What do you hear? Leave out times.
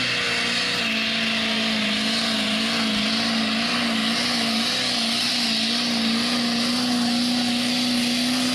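Chevrolet Silverado HD diesel pickup at full throttle, straining under the load of a pulling sled.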